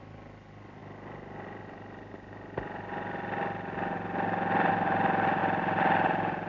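Motorcycle engine running steadily as the bike travels along. It grows louder about halfway through, then eases off near the end, with a single short click about two and a half seconds in.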